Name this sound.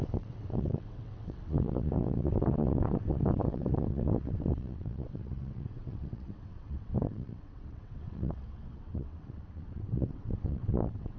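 wind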